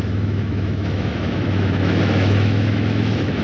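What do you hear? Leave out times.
Harley-Davidson Fat Bob's V-twin engine running through a KessTech ESM3 exhaust in legal mode while riding.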